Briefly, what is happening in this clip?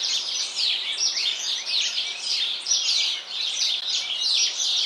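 A dense chorus of many small birds chirping continuously, with rapid short high chirps overlapping one another.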